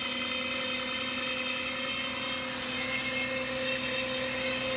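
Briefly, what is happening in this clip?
2007 Lexus GS450h hybrid drivetrain running after a cold start with a loud, steady, high-pitched whine from underneath, at the back side of the engine.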